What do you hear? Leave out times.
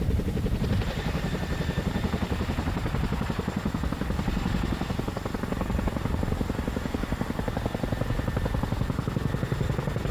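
RAF Chinook tandem-rotor helicopter hovering and flying low, with a steady rapid beating of its twin rotors over engine noise.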